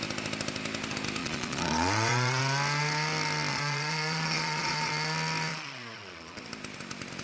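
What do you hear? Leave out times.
Tanaka two-stroke brush cutter engine running.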